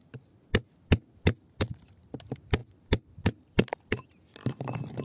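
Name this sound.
digging rod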